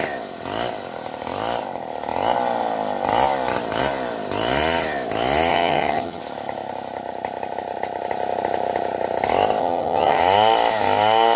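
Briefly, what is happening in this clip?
Chainsaw cutting through a felled durian trunk. The engine pitch sags each time the chain bites into the wood and climbs back as it frees.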